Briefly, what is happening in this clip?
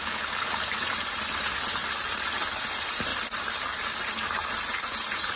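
Breaded ham and cheese rolls deep-frying in hot oil in a frying pan.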